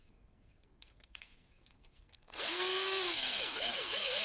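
Bosch GSR 120-LI 12 V cordless drill/driver running with no load for about two seconds, its brushed motor spinning the empty keyless chuck. The pitch climbs, holds, eases off, then rises and falls a couple of times with the trigger before it stops. A couple of light clicks come about a second in.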